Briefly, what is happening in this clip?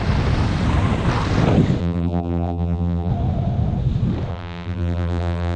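Wind rushing over a GoPro HERO5 Black's microphone in paragliding flight.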